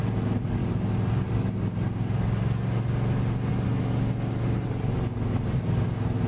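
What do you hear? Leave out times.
Dirt-track race car's engine heard from inside the cockpit, running steadily at an easy pace on laps without racing.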